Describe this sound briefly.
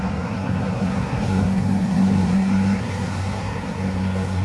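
Steady low hum of a car's engine idling, heard from inside the cabin of the stationary car.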